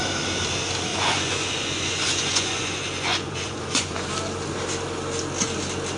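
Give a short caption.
Kubota combine harvester running steadily, its engine and threshing machinery giving a constant hum.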